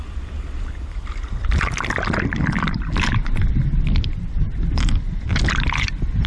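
Seawater sloshing and splashing around a swimmer's GoPro as it dips below the surface. From about one and a half seconds in comes a run of splashy surges, several a second at first and then spaced out, over a low churning rumble.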